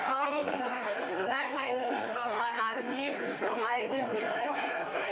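Crowd chatter: many voices talking over one another at once, a steady hubbub in a crowded taproom.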